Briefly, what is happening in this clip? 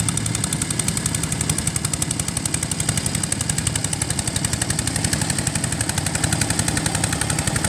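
Small vintage Énergic tractor's engine running steadily under load as it pulls a plough through the soil, with a fast, even beat of exhaust pulses.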